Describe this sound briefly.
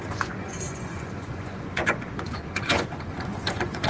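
A bunch of keys jingling and clicking in a shop door's lock as the door is unlocked, in a few short, scattered clicks.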